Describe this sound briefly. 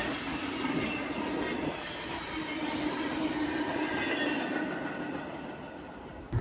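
Freight cars rolling past on jointed rail, with a clatter and a faint wheel squeal.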